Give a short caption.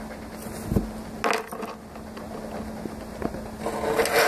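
Metal palette knife scraping and clicking against the palette and canvas.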